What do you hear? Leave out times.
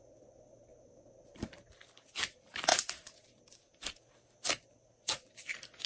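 Glossy slime being stretched, folded and pressed by hand, giving sharp sticky pops and clicks at irregular intervals, several in quick clusters.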